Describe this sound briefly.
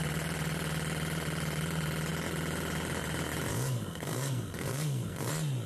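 Musa FV1A 7cc single-cylinder four-stroke model engine running, raspy.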